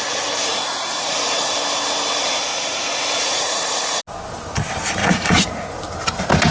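Hair dryer blowing steadily for about five seconds, then cutting off abruptly. After that come a series of clicks and knocks as a plastic pet carrier's grille door is handled.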